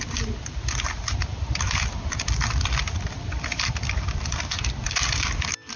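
A 3x3 speed cube being turned quickly by hand: soft, irregular clicks and clacks of its layers snapping round as an algorithm is executed. The sound cuts off abruptly near the end.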